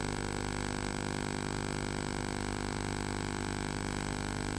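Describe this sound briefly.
Helicopter's steady drone, a constant hum made of many evenly stacked pitches that does not change.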